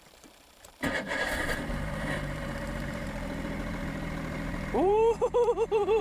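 Boat engine cranking and catching about half a second in, then running at a steady idle. Near the end a voice whoops with a long wavering pitch over the engine.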